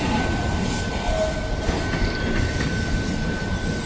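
Loaded freight wagons of a curtain-sided pulp train rolling past close by, a steady rumble and rattle of wheels on rail as the train starts to gain speed, with a thin steady high tone above it.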